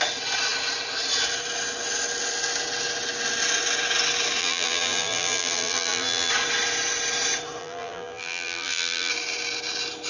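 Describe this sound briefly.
Benchtop band saw running with a steady hum while its blade cuts through an old plastic dome light housing with a rasping noise.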